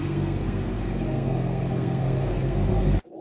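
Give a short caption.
BMW 435i's N55 turbocharged inline-six starting on its first start with fresh oil.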